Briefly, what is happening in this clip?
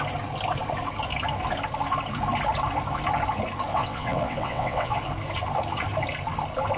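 Water trickling and splashing steadily into a tank, full of small crackling drips.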